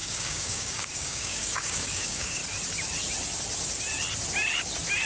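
Steady high-pitched chorus of crickets or similar insects in grassland, with a few short chirps in the second half.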